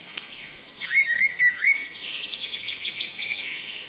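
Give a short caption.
Songbirds singing in the woodland around the nest.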